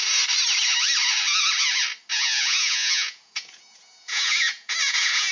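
A small electric motor spins the moving parts of a DIY robot sound-making mechanism. It gives a noisy mechanical buzz with warbling whistle-like pitches that rise and fall, a kind of machine babble meant as a robot's speech. The sound comes in several bursts, starting and stopping every second or so.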